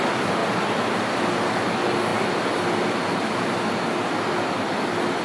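Steady rushing noise of an MTR M-Train standing at an underground platform with its doors open, its air-conditioning and auxiliary equipment running, with a faint hum that comes and goes.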